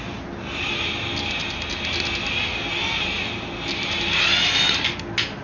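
Electric facial cleansing brush running against the skin, a steady whirring buzz that drops out briefly about half a second in. Near the end it gets louder and rises, with a few sharp clicks from handling.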